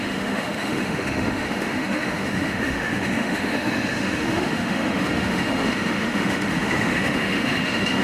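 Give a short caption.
Water-balanced cliff railway car running along its steep rails: a steady rolling rumble of wheels and cable gear that grows gradually louder.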